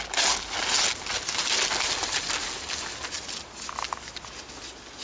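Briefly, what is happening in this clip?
Paper being torn and crumpled by hand, in irregular rustling bursts.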